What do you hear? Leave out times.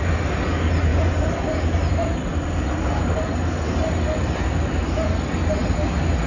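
Outdoor evening ambience: a steady high insect drone over a constant low rumble.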